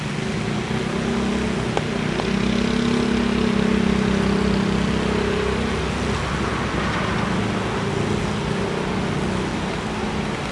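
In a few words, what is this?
vehicle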